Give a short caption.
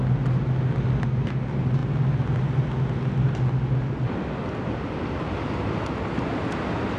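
Loud rushing noise of wind buffeting the camera's microphone.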